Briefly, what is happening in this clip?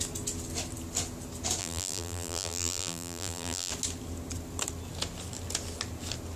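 A bag of turkey jerky being handled and opened: its packaging crinkles in short, irregular crackles throughout.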